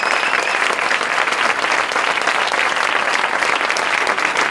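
Audience applauding steadily, many pairs of hands clapping at once.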